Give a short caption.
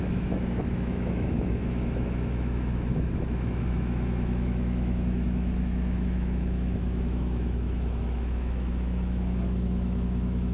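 An engine running steadily at constant speed: a low, even hum made of a few fixed tones, which dips briefly a few times.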